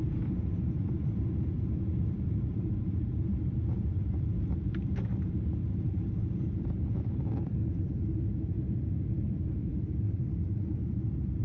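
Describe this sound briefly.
Cabin noise of a Boeing 787-9 taking off, heard from a window seat over the wing: a loud, steady low rumble of the engines at takeoff power and the wheels rolling on the runway, carrying on into the climb. A few faint knocks sound over it.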